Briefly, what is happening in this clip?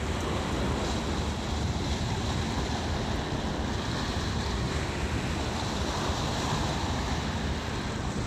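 Waves washing onto a rocky shore, with wind on the microphone.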